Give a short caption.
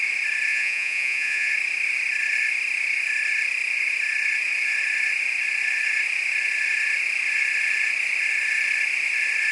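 Chorus of crickets: a dense, steady high trill.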